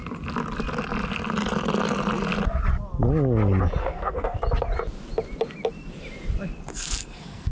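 Hot water poured from a camping-stove pot into a wooden cup of instant cappuccino powder: a steady splashing pour for about three seconds. Then a brief falling tone, and a spoon stirring in the cup with a few sharp clicks, and a short hiss near the end.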